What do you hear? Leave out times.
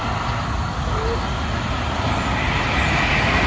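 A vehicle passing by.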